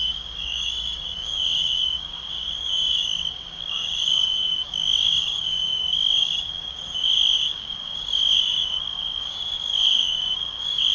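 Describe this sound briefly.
A night chorus of crickets chirping steadily and without a break, a high, evenly pulsing trill.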